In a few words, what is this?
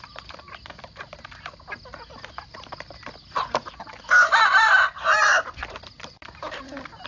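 rooster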